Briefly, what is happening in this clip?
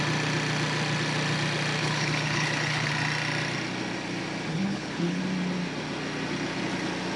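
Hyundai Veloster N 2.0 T-GDI turbocharged four-cylinder engine with an open intake, idling steadily.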